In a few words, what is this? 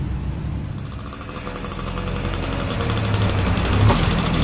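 sports car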